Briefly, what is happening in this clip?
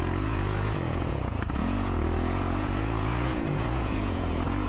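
A racing ATV's engine runs continuously, its pitch rising and falling again and again as the throttle is worked on and off along a tight, rough trail.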